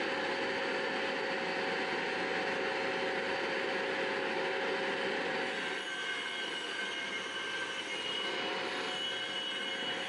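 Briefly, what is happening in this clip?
Circular saw running steadily with a constant whine as it is pushed along the guide rail, cutting a 45-degree miter through a sheet panel.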